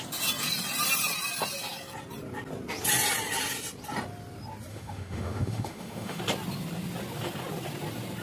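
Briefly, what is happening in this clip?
Metalwork on a steel truck chassis rail.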